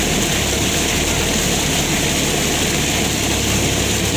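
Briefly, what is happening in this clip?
Steady rushing of river water flowing with a strong current, an even unbroken noise with no distinct events.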